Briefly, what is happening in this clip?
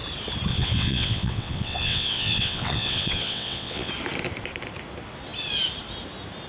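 Songbirds singing repeated chirping phrases, with the swish and occasional knock of a canoe paddle in the water.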